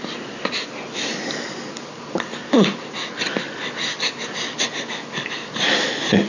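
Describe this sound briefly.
Newborn baby breathing audibly.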